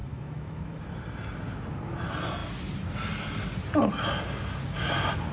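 A person's breathy gasps and heavy emotional breaths, with a short falling voiced sound about two-thirds of the way in, over a steady low hum.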